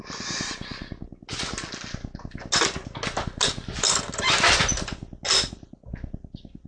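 Several short noisy bursts and sharp clicks, the loudest about five and a half seconds in, over a fast, steady low ticking buzz.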